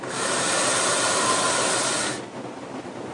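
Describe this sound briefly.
Vaping on a sub-ohm Fishbone rebuildable dripping atomizer through a glass drip tip.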